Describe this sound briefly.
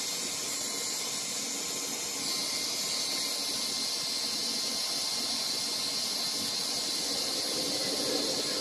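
Cheap two-temperature Harbor Freight heat gun blowing hot air onto a plastic strip.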